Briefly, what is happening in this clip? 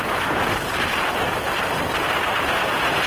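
Wind rushing over the microphone of a moving enduro motorcycle, with the bike's engine running underneath.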